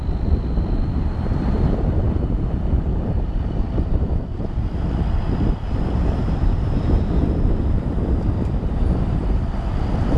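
Wind buffeting the microphone, a loud, uneven low rumble, with a faint high whine above it.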